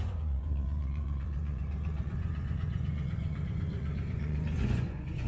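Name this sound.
car engine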